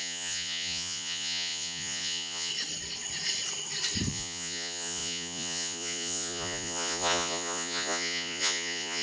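A steady chorus of night insects chirping, high and continuous. A dull low thump comes about halfway through, and a few sharp clicks and knocks come near the end.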